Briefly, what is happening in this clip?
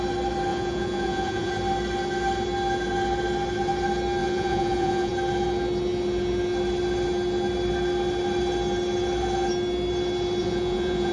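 CNC router spindle running steadily with a constant whine while the bit cuts grooves into a wooden sheet.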